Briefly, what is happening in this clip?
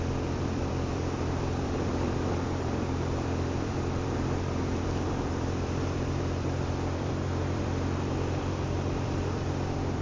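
2006 Ducati Monster 620's air-cooled L-twin engine running steadily at cruising speed, heard from the rider's seat with wind and road noise rushing past.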